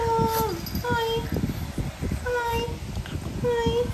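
French bulldog puppy whining: a series of about four short, high, steady whines spread through the few seconds, with low rustling noises between them.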